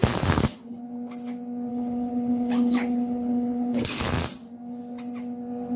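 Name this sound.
MIG welder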